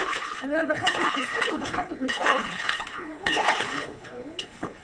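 Metal spoon stirring and scraping in a large aluminium cooking pot, with several sharp clinks about a second apart as it knocks the pot's side.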